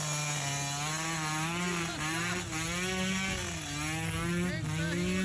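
Small minibike engine running hard under throttle, its buzzing pitch rising and falling as the rider works the throttle.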